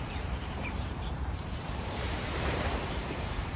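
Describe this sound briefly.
Wind buffeting the microphone in a steady low rumble, over small waves washing onto a sandy shore. A constant high-pitched hiss runs underneath, and there are a few faint short chirps.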